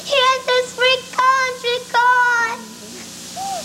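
A young girl crying as she prays aloud, her voice high and wavering in a run of short sobbing cries, the longest held about two seconds in, dropping quieter near the end.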